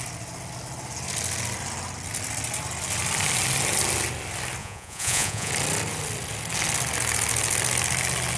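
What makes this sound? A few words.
car engine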